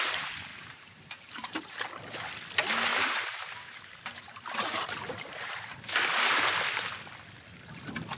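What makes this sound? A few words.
water splashing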